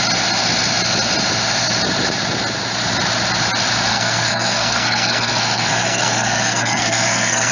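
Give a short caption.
Massey Ferguson tractor's diesel engine running under load, driving a tractor-drawn straw reaper that cuts wheat stubble and blows the chopped straw into a trolley.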